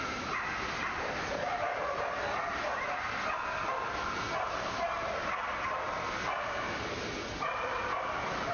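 Dogs barking and yipping steadily over the general din of a busy dog-show hall.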